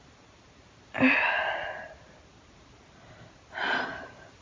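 A person's breathy, unvoiced vocal sounds close to the microphone: a sigh-like exhale about a second in, a shorter one about three and a half seconds in, and a faint breathy hiss near the end.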